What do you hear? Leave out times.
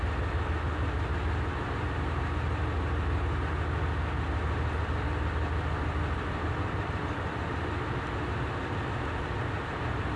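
KiHa 187 series diesel railcar's engine idling steadily while the train stands still, a constant low hum.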